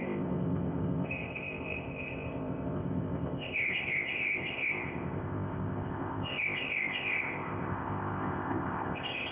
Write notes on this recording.
bird singing and chirping verious car alarm sounding songs in brooklyn - with occasional street noises such as sirens